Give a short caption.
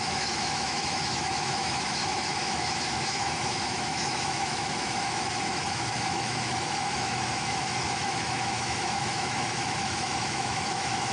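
Used-oil stove burner running with its electric blower on.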